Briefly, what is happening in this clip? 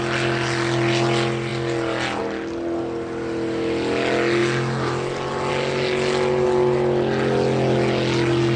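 Jet sprint boat's racing engine running hard, its note dropping and climbing again several times as the throttle eases and reopens through the course's turns.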